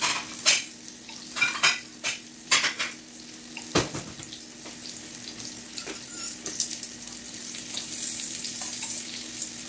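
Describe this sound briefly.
Egg-battered canned meat loaf slices and bell pepper rings sizzling in oil in a frying pan.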